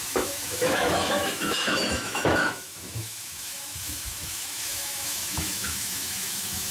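Sliced leeks frying in oil in a pan, sizzling with a steady hiss, while a spatula stirs and scrapes them. The stirring is busiest in the first two or three seconds, then the sizzle carries on more evenly with a few light knocks of the spatula.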